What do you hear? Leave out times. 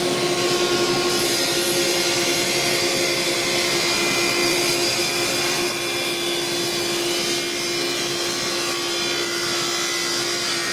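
Table saw running and ripping a pine 2x4 lengthwise to 3 inches.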